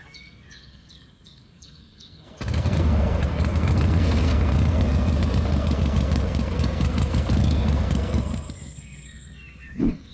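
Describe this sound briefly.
Small motor of a toy water pump running with water gushing.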